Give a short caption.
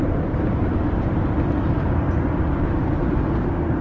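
Boeing 737-800's CFM56-7B turbofan engines running steadily at low thrust, a constant jet rumble with a faint whine.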